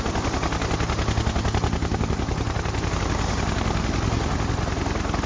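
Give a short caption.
Helicopter in flight: rotor blades chopping in a rapid, steady beat over a low steady drone.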